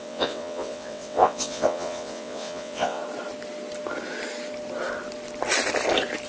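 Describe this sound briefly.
A person eating close to the microphone: chewing with wet mouth clicks and sharp crunches of tortilla chips.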